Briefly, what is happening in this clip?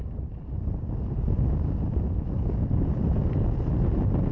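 Dirt bike ridden on a trail, heard through heavy wind buffeting on a helmet-mounted camera's microphone, with the engine running underneath.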